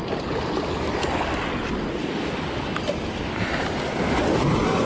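Steady wind rumbling on the microphone, with sea surf washing in the background.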